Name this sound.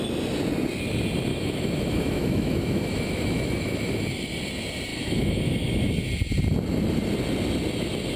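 wind noise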